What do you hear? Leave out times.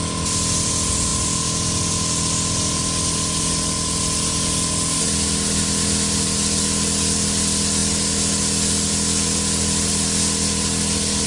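Steady hiss of paint being sprayed onto a motorcycle engine cover, with a steady low hum underneath.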